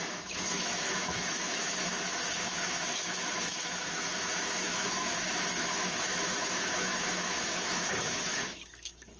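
Kitchen faucet's shower spray running steadily onto a stainless steel tray and wire rack in a sink, shut off about eight and a half seconds in, followed by a few drips.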